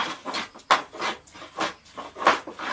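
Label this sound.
hand plane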